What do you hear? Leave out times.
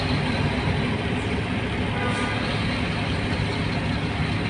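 Truck engine running steadily, heard from inside the cab, with an even wash of road and water noise as it creeps through flooded traffic.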